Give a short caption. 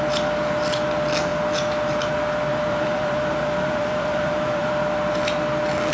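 Carving knife slicing chips off a wooden block.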